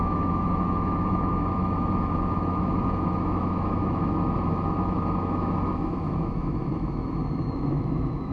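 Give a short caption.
A vehicle engine running steadily, with a whine that slowly rises and falls in pitch.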